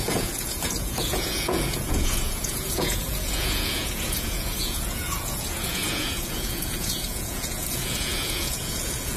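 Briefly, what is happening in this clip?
Onion and ginger-garlic paste frying in hot mustard oil in a metal pot, a steady sizzle as they brown.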